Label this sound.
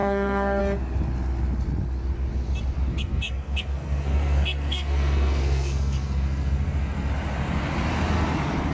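truck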